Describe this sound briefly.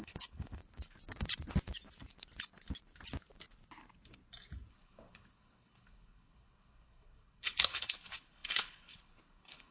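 Hands working on a pack of 21700 lithium-ion cells: clicks and knocks of the cells and tools on a wooden desk, with stretches of rustling and tearing from tape and insulating paper being handled.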